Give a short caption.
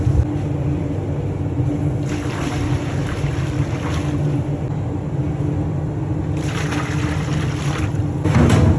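Cooking at a giant aluminium pot of rice porridge: a steady low rumble from the burner under it runs throughout. Every so often there is a sharp metal clank of the lid or pot. Now and then comes a hissing rush as dry ingredients are poured in.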